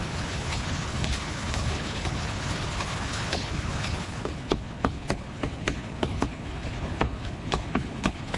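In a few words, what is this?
chopping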